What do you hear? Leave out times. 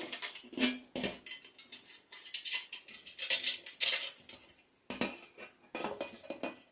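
Metal parts clinking and clattering while being handled: a jigsaw table's galvanized steel working plate and its parallel guide being turned and a small adjusting screw fitted.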